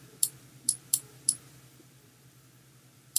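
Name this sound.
computer mouse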